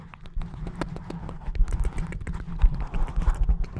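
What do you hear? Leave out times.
Close-up mouth sounds and kisses right on a foam-covered microphone: a quick, irregular run of wet clicks and smacks. Under them, a low rumble from hands cupping and rubbing the mic.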